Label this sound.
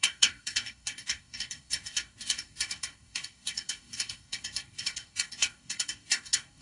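toy helicopter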